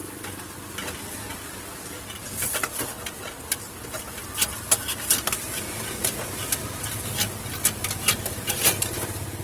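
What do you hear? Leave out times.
Popcorn popping in a street-cart metal kettle popper.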